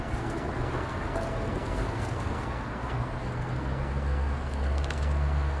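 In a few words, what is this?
traffic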